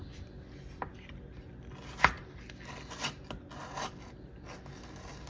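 Aloe vera gel being separated from the leaf skin with a metal spoon and fingers on a wooden cutting board: soft scraping and wet handling noises with a few sharp clicks, the loudest about two seconds in.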